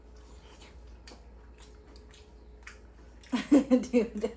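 Small clicks and rustles of people eating a meal of rice and curry by hand and spoon, then about three and a half seconds in a woman breaks into short bursts of laughter.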